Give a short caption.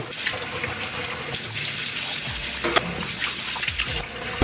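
Kitchen faucet running into a stainless steel sink while dishes are washed by hand, with repeated knocks and clinks of a bowl and a glass against the sink.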